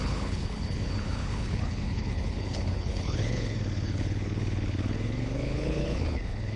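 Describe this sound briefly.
Honda Africa Twin CRF1000L parallel-twin motorcycle riding at road speed.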